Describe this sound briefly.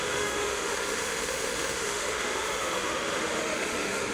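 Engine of a tracked swamp machine running steadily under load in mud, its pitch rising and falling slightly.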